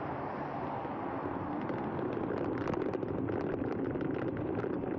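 Steady rush of traffic and riding noise from a moving bicycle on a busy road, with frequent sharp clicks and rattles throughout.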